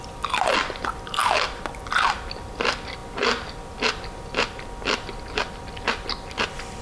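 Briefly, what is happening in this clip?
Close-miked eating of crunchy food: a person biting and chewing with rapid sharp crunches, in several bouts with quieter gaps between them. A faint steady hum sits underneath.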